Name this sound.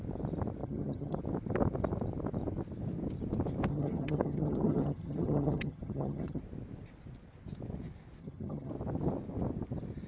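wind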